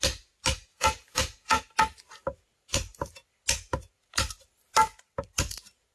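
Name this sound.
machete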